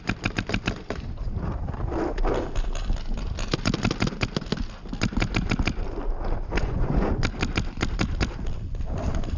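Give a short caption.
Paintball markers firing in rapid strings of sharp pops, mixed with shouting voices.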